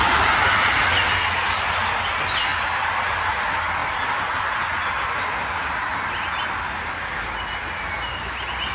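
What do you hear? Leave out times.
Steady outdoor background noise with a few faint, scattered bird chirps.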